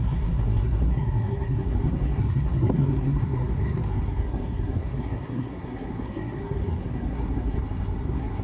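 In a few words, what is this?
car engine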